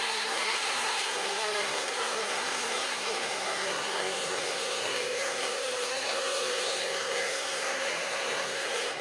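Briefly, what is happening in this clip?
Late-1970s Ford F-series pickup's engine at full throttle, pulling a weight-transfer sled in a truck pull. The revs climb sharply as the pull starts, hold steady.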